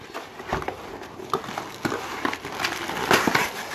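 Cardboard shipping box and a white plastic poly bag rustling and crinkling as they are handled and the bag is lifted out, with irregular small knocks, loudest about three seconds in.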